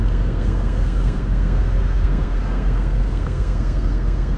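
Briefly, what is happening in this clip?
Steady low rumble of distant engines and traffic around a harbour, with a faint constant machine hum.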